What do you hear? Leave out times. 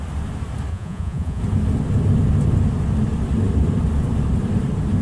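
Thunder rumbling over steady rain.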